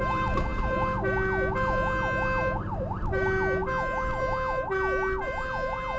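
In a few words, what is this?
siren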